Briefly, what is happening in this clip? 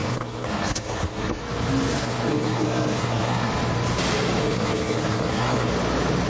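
A steady mechanical drone with a low hum.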